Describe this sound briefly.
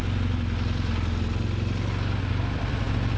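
BMW R1200RT's flat-twin engine running under way, a steady low drone whose pitch rises and falls a few times as the bike accelerates and eases off.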